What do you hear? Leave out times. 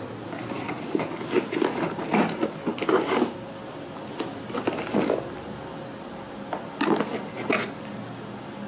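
Cardboard box and plastic packaging being handled as a router is unboxed: scattered light taps and scrapes.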